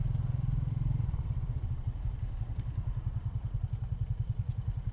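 A small engine running steadily with a low throb, which turns into a fast, even pulsing about a second in.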